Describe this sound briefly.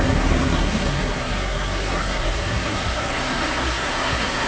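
A Mazda3's engine running steadily.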